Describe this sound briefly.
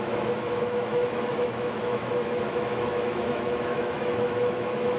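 San Francisco cable car power house machinery running: the large winding sheaves turning and steel haulage cables running over their pulleys. A loud, steady mechanical drone with a held hum through it.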